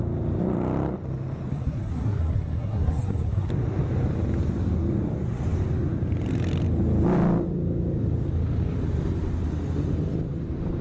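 Loud motorcycle engines rumbling as several bikes ride past in traffic. One revs briefly about halfway through, and near the end an engine accelerates with rising pitch.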